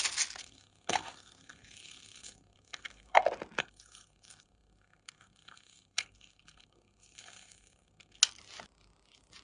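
Small plastic slime containers being opened and handled by hand: lids prised and popped off with crinkly plastic rustles and several sharp clicks.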